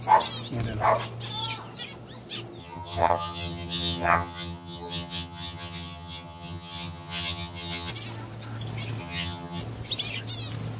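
Small aviary finches chirping and twittering in quick, high repeated calls, with a few brief wing flutters, over a steady low hum.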